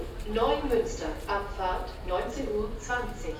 hannover, hbf, gleis 12 ansage
auf den gleisen am frühen abend, eine zugansage
soundmap nrw:
social ambiences, topographic field recordings